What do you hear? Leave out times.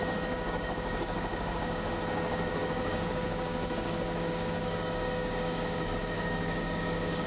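Helicopter in flight heard from inside the cabin: steady, loud engine and rotor noise with a constant low hum and a few held tones above it.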